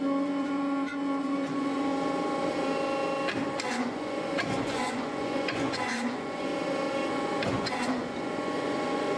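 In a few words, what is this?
hydraulic press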